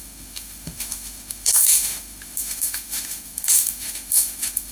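Pink slime being pressed flat and squeezed by hand, giving short sticky crackles. The loudest cluster comes about two seconds in, with two more sharp ones near the end.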